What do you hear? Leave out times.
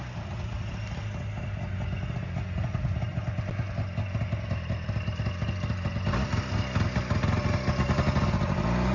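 Small engine of a Lamborghini Countach-style microcar running as it drives off, revving up and down several times with rising and falling pitch.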